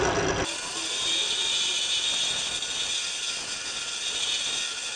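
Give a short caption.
Wood lathe running while a hand-held turning tool cuts a spinning wooden blank down to a dowel: a steady motor hum with a rough scraping, cutting noise.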